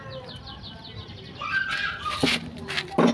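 A few wooden knocks as a chunk of weathered scrap timber is set down upright on a wooden workbench, the loudest about three seconds in. A faint animal call sounds in the background just before.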